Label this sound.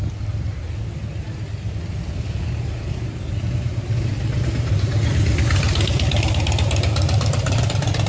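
motorcycle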